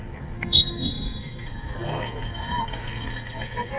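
A referee's whistle blown once for kick-off, a short high note about a second in, over wind rumbling on the microphone. Players' shouts follow.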